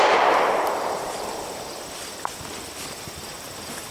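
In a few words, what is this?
pistol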